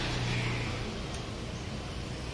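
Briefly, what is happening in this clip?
Steady road traffic noise from motor vehicles going past on the street.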